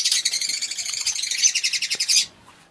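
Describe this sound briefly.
A colony of lovebirds chattering with shrill, high chirps, in places merging into a dense, continuous chatter, with wing flaps as birds fly about the aviary.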